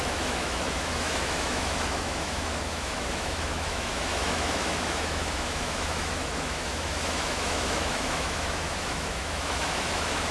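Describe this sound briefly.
Steady rushing noise of water and wind with a constant low rumble underneath.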